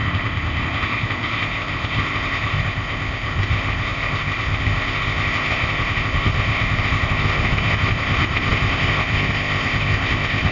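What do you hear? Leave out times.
Wind rushing and buffeting over a microphone mounted outside a Nissan 370Z, with tyres hissing through standing water on a wet track.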